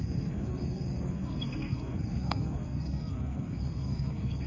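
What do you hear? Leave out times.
Outdoor insect chorus.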